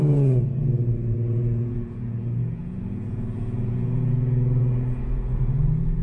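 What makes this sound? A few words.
car exhaust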